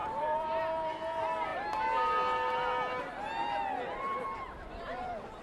Maurice Lemonnierlaan, Brussel, België - Climate protests
What do we want? CLIMATE JUSTICE! When do we want it? NOW